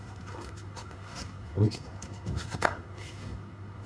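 Pine tenon being pushed into a freshly cut hollow-chisel mortise by hand: faint wood-on-wood rubbing and handling, a low thud and a sharp knock a little under three seconds in as the joint goes together.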